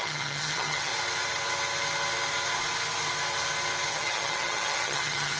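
CNC-converted Sieg X2 mini mill running a light engraving pass in wood: a steady motor whine of several held tones over a low hum.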